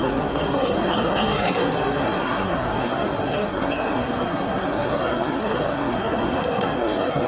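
Steady, even rushing noise of a distant approaching diesel multiple unit made up of Class 143 Pacers and a Class 153, with no clear engine note. A few short, high bird chirps come in about half a second to two seconds in and again around three and a half seconds in.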